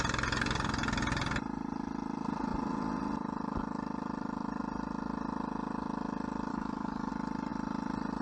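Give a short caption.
Outrigger fishing boat's engine running steadily under way.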